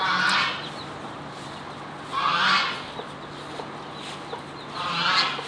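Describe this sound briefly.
A rooster being caught by hand.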